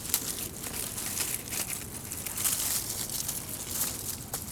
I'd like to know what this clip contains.
Soundscapes > Urban
leaves crunching
Recorded with Tascam DR-07X